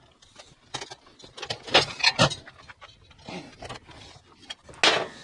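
Light metallic clinks and knocks of a dimple die set being fitted into a drilled hole in a sheet-metal bracket and pressed in a bench vise, with a cluster of clinks about two seconds in and a sharp knock near the end.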